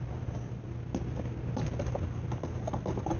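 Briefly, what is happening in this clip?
A utensil stirring a slime mixture in a cup, giving irregular light clicks and taps as it knocks against the cup.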